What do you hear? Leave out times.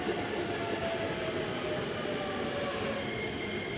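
JR Musashino Line electric commuter train braking into the station. Its running whine falls steadily in pitch as it slows.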